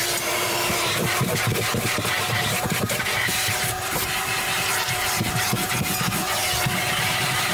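Vacuum cleaner running with a steady hum and rush of air while its brush nozzle is scrubbed back and forth over carpet, the bristles rasping on the pile in short repeated strokes.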